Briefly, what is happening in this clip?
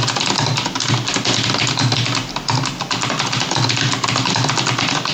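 Typing on a hand-wired 60% mechanical keyboard with clicky switches in a 3D-printed case.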